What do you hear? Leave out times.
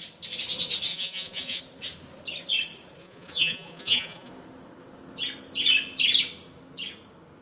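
A flock of budgerigars chirping and chattering.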